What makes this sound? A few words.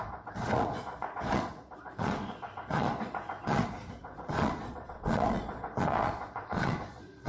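knife cutting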